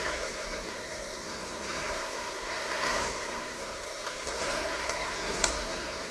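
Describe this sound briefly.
Electric hand mixer running steadily, its beaters churning a thick creamy mixture in a stainless steel bowl.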